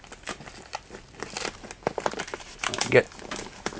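Plastic poly vapour barrier sheet crinkling and crackling under the hands as tape is pressed along a window jamb to seal the poly to the frame, an irregular run of short rustles and crackles.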